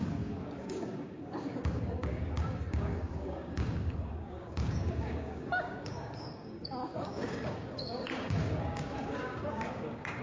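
Basketball bouncing on a hardwood gym floor during free throws: a string of sharp bounces, with short high sneaker squeaks on the court about five and a half to seven and a half seconds in, over voices in the gym.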